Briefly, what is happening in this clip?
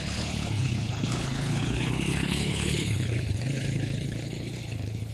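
Quad bike (ATV) engine running and revving, its pitch climbing and dropping again and again as the quad accelerates across the dirt.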